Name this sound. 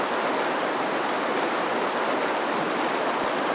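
stream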